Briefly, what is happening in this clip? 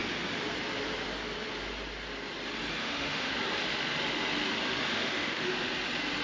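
Jeep Rubicon driving slowly through a mine tunnel.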